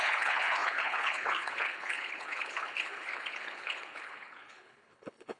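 An audience of a few hundred applauding, dense clapping that thins out and fades away over the last couple of seconds.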